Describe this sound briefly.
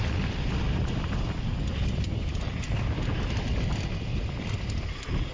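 Mountain bike riding fast down a dirt trail, heard on the bike-mounted action camera: wind buffeting the microphone over tyre rumble on the dirt, with a few sharp knocks from bumps.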